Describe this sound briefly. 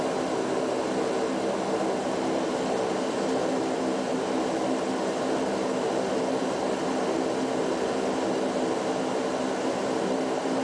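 Bombardier Q400's Pratt & Whitney PW150A turboprop engines and propellers running at a steady drone, heard from inside the cabin, with a few steady humming tones and no change in pitch.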